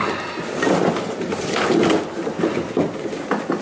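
Old sound-deadening floor mat being dragged out of a stripped Lada 2107 interior: scattered rustling and scraping with a few light knocks.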